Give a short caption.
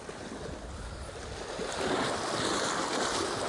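Sea waves washing against a rocky shore, with wind.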